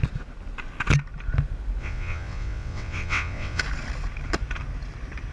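Inline skate wheels rolling over concrete: a steady low rumble with a few sharp clicks, the loudest about half a second in.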